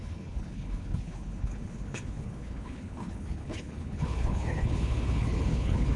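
Street traffic: a steady low rumble of motor vehicles with a couple of sharp clicks, growing suddenly louder about three and a half seconds in and rising after that.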